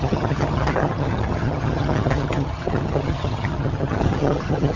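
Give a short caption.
Wind buffeting the microphone: a steady low rumble broken by frequent short gusts.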